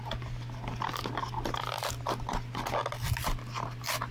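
Plastic blister pack and cardboard backing card of a die-cast toy car being picked at and pulled, giving soft irregular crackles and clicks as the tape on the back is worked loose.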